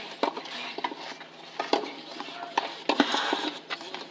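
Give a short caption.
Clay-court tennis rally.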